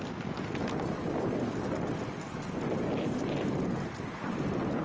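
Wind rushing over the microphone of a camera on a moving road bicycle, swelling and fading every second or so.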